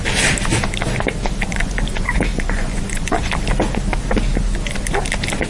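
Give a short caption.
Rabbit chewing grass.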